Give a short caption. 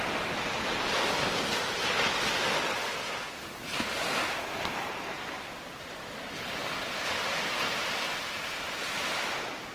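Ocean surf breaking on a sandy beach.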